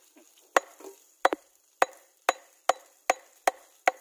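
Steady chopping with a knife, sharp evenly paced strokes about two to three a second, starting just under a second in.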